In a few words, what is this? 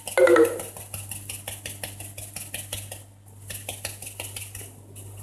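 sieve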